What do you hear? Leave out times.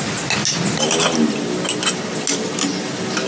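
Kitchen clatter as boiled potatoes are lifted from a steel pressure cooker onto a ceramic plate: a run of sharp, irregular clinks and taps of metal and crockery.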